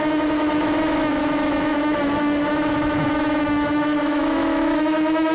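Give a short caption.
Walkera Runner 250 quadcopter's electric motors and propellers whining loudly, picked up close by its onboard camera.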